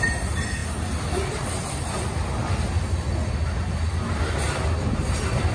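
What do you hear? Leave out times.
Covered hopper cars of a freight grain train rolling past on steel rails: a steady low rumble of wheels on track.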